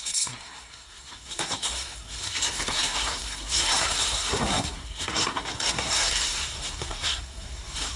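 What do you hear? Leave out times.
Folding camp cot's fabric bed rustling and flapping as it is pulled out and shaken flat.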